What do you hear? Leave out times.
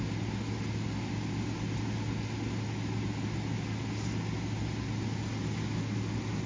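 Steady low hum inside a jet airliner's cabin on the taxiway, the engines and cabin air running, with no change in pitch or level.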